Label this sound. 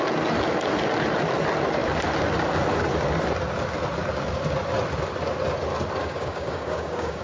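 model train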